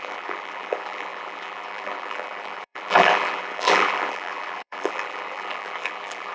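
Steady hiss of rain and hail falling, heard through a security camera's microphone. About two and a half seconds in come two loud sharp knocks, under a second apart, that fit hailstones striking the camera or the wall beside it, and the sound cuts out briefly about every two seconds.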